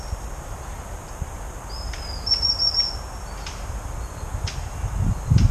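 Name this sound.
bird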